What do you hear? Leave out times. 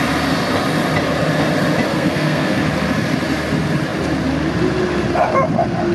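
British Rail Class 158 diesel multiple unit pulling away, its underfloor diesel engines running under load.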